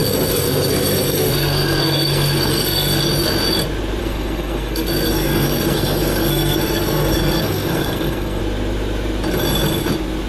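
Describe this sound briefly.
Bench grinder running with a metal hydraulic-pump end plate pressed against its wheel.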